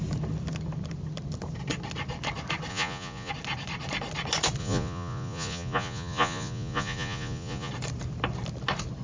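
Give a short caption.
Pencils scratching on paper in quick strokes, drawing or colouring, with scattered sharp taps and clicks of the pencils on the table. A low steady hum runs underneath.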